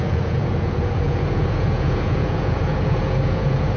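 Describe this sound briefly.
Bus engine running steadily under way as the bus drives straight along a street, a low drone with a steady whine over it.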